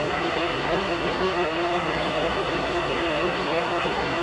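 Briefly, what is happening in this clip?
Metal-turning lathe starting up.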